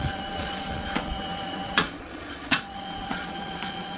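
Z-axis stepper motor of a homemade desktop CNC, driven from a homemade step controller and not yet coupled to its lead screw, running with a steady whine. It stops with a click about two seconds in and starts again with a click under a second later.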